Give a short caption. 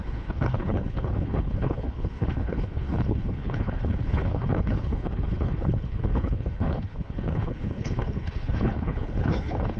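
Wind buffeting the microphone of a camera riding on a road bike at speed in a bunch of cyclists, a steady loud rumble with scattered knocks and rattles from the road.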